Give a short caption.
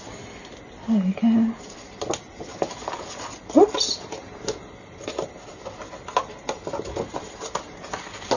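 Card and paper being handled on a tabletop while the backing strips are peeled off double-sided tape and a card layer is laid on and pressed down: scattered sharp taps, rustles and crackles.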